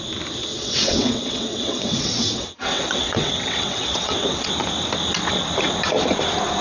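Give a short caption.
A steady insect chorus, with scattered clicks and knocks from hands working on the fuel filter and primer pump of a John Deere 9500 combine's diesel engine.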